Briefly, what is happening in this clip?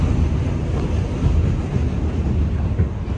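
Kawasaki R211A subway train running between stations: a loud, steady rumble of wheels on rail with a few faint clicks from the track.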